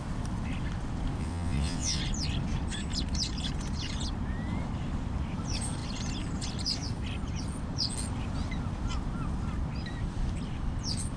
Crewe St, Seahouses, UK - Flocking starlings ...
Flocking starlings ... lots of mimicry ... clicks ... squeaks ... creaks ... whistles ... bird calls from herring gull ... lesser black-backed gull ... lavaliers clipped to a sandwich box ... background noise ... some wind blast ...
4 November, 07:10